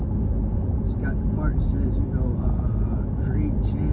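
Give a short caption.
Steady road and engine noise inside a moving car's cabin at highway speed, with a person's voice heard over it.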